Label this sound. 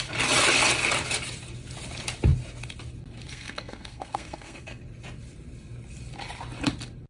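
paper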